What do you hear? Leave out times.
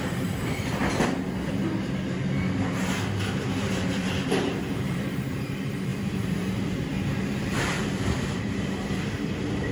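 Container freight train's wagons rolling past.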